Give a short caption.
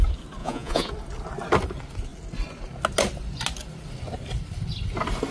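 Leafy greens being trimmed by hand over a plastic crate: irregular sharp snaps and clicks of stems breaking and being cut, with rustling leaves.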